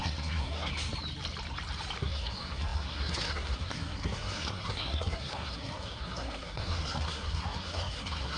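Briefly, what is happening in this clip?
Water trickling and splashing steadily from a pipe.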